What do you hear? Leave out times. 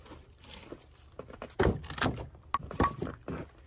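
Split firewood being handled and stacked, logs knocking and thudding against each other and the woodpile in irregular strokes.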